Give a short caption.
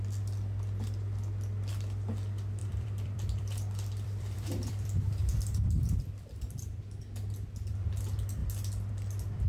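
Light clicks and taps from hands handling a small plastic item on a table.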